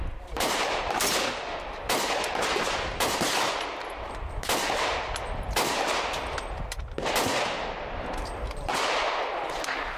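Rifle fired shot after shot at an unhurried pace, about eight loud cracks spaced roughly a second or so apart, each followed by a short echo.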